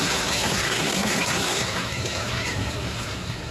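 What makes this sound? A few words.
water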